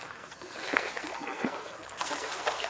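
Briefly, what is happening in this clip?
Small waves lapping and splashing against a lakeshore, coming in irregular surges.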